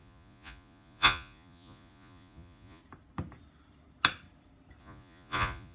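Wooden rolling pin knocking on a plastic cutting board while bread dough is rolled out: about five sharp knocks at uneven intervals, with faint rubbing between them.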